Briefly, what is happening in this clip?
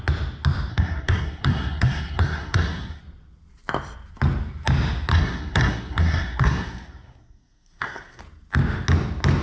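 Hammer striking a wooden block to drive a new seal into a John Deere 425 mower deck spindle housing.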